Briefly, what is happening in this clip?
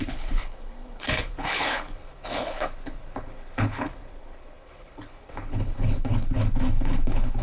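Parmesan cheese being grated on a stainless steel box grater standing on a plate: fast, steady rasping strokes with a low rumble from the grater against the plate, broken by a few short pauses.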